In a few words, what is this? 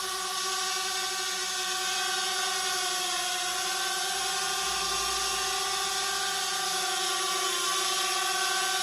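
quadcopter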